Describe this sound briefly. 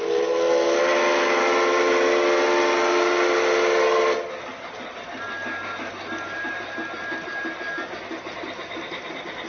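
Sound-equipped large-scale model trains running around the track.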